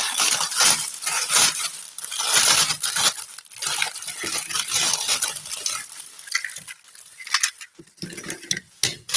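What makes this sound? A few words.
plastic bag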